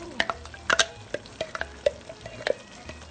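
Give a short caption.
Wooden spoon scraping and knocking thick queso out of a jar into a skillet of browned ground beef, with irregular clicks and taps, over a light sizzle from the pan.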